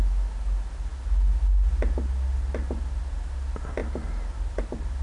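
Computer mouse and keyboard clicks, about six short sharp clicks at uneven intervals, Alt-clicking to toggle a switch in software. A steady low hum runs underneath.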